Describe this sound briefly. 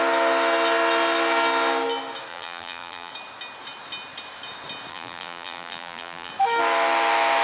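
Diesel locomotive's air horn sounding the grade-crossing signal: two long blasts, a short one and a final long one, over the steady ringing of the crossing bell. After the horn, the train's wheels clack over the rail joints as the loaded flatcars roll past.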